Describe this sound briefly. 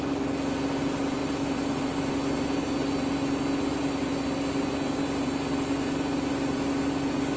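Candy front-loading washing machine on a high-speed 1600 rpm spin with two bathrobes in the drum.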